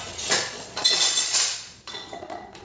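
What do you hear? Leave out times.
Steel and glass dishes clinking and knocking as they are set down one after another into a plastic tub.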